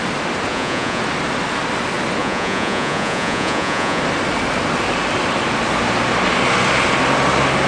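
Steady hiss of rain with a low engine hum underneath; a vehicle grows louder near the end.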